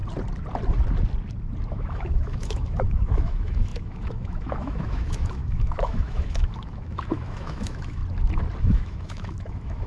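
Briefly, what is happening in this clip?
Water splashing and lapping around a Field & Stream Eagle Talon 12 kayak, with irregular small splashes and knocks, over a steady low rumble of wind on the microphone.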